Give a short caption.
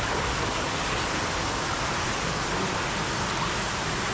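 Waterfall's rushing water, a steady, loud roar of falling water.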